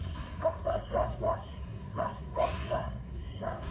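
Short animal calls, given in quick runs of two to four, over a faint, evenly repeated high chirping of crickets. A brief rasping noise comes about two and a half seconds in.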